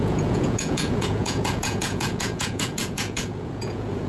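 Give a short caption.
Hand hammer striking metal on metal as it drives a tool against the bearing on a large electric motor's rotor shaft to knock the bearing off.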